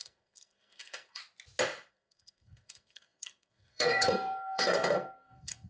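Eggs cracked against a white enamel bowl: light taps and shell crackles, then two loud knocks about three and a half and four and a half seconds in that set the bowl ringing, the ring fading near the end.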